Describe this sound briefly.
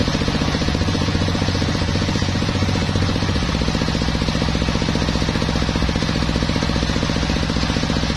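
Homemade table circular sawmill running continuously, its large blade ripping lengthwise through teak logs over the drive's steady drone.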